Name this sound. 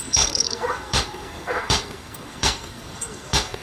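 basketball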